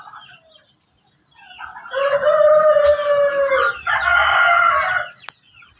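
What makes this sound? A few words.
fowl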